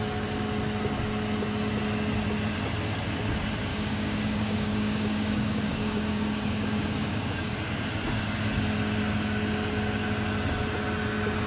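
Snapmaker 2.0 A350T 3D printer running: a steady fan whir with a low motor hum that drops out and comes back a few times.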